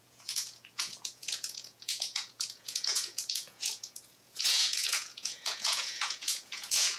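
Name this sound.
packaging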